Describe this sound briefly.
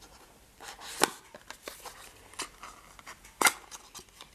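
A small paperboard advent-calendar box being pulled from its slot and opened by hand: light cardboard rustling with a few sharp taps and clicks.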